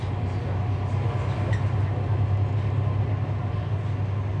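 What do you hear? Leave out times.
Cummins ISL9 inline-six diesel of a 2011 NABI 40-foot transit bus running, heard from inside the bus, a steady low drone with scattered light clicks and rattles.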